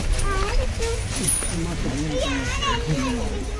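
Several people talking at once, with a child's higher voice among them, over a steady low rumble.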